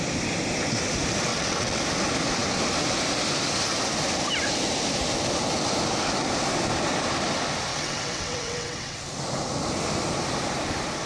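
Ocean surf breaking and washing up the sand in a steady rush that swells and ebbs, fading about two-thirds of the way through and building again near the end.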